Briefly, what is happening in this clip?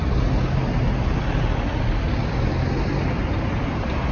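City street traffic.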